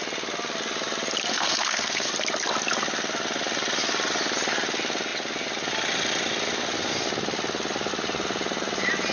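A small engine running steadily with an even drone, plus a few brief clicks about one and a half seconds in.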